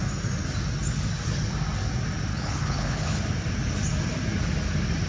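Steady low outdoor rumble, with faint short rising chirps every second or so.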